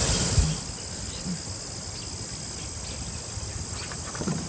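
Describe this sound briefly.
Chorus of crickets in the grass, a steady high-pitched trilling.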